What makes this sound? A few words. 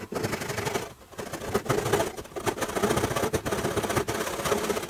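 hand saw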